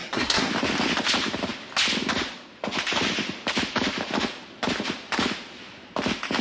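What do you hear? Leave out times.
Soldiers' military rifle gunfire.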